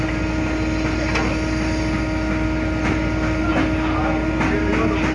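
A ferry's engines running steadily: a low rumble with a constant hum, and a few faint knocks over it.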